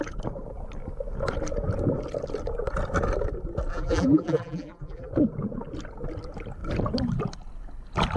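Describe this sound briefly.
Water splashing and churning around a small boat, with a few short cries breaking through.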